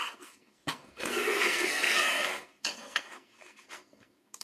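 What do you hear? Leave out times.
Typing on a split ergonomic computer keyboard.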